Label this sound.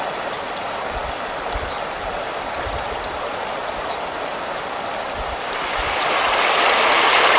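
flowing water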